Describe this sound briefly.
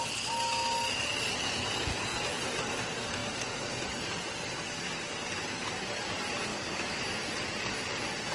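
Battery-powered Tomy Plarail toy train running steadily on plastic track, its small motor and wheels making a continuous whirring rattle.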